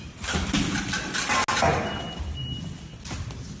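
Mashed potatoes being thrown and splattering against a glass-covered painting, heard in news footage: an irregular clatter with several sharp knocks. A thin high tone sounds from about halfway through.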